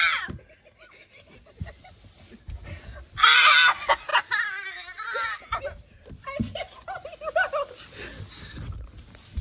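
A person's high-pitched scream, cut off under half a second in, then another long wavering scream from about three to five and a half seconds in. Fainter voice sounds, rustling and low thumps of handling fill the gaps.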